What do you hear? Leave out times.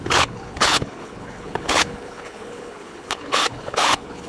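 Plastic back cover of a Sanyo LED TV being pried open with a thin tool: a string of sharp, irregularly spaced clicks and snaps as the cover's edge and clips give way.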